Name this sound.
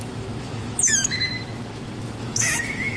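marmoset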